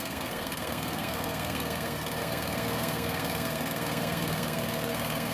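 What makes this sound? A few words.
small engine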